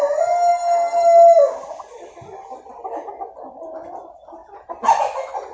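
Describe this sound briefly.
A flock of hens clucking and murmuring.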